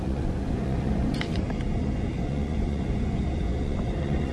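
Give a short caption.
Steady low room rumble with a few faint clicks and taps.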